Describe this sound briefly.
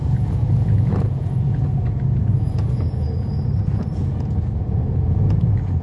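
Heard from on board: the Cummins ISL9 diesel engine and drivetrain of a 2011 NABI 40-SFW transit bus running in service, a steady low rumble that swells slightly now and then.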